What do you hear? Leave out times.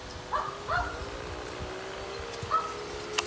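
Dog lure machine's motor whining as it reels in the line, its pitch gliding up and down in long stretches, while the Rhodesian Ridgeback chasing the lure gives short yips throughout.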